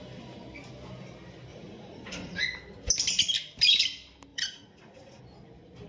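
Caged lovebirds calling: a short shrill call about two seconds in, then a loud burst of rapid high-pitched chattering calls lasting about a second and a half, with a light knock at its start.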